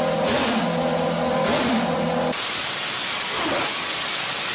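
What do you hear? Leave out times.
Red Bull RB9 Formula 1 car's Renault 2.4-litre V8 being run to destruction: held at high revs.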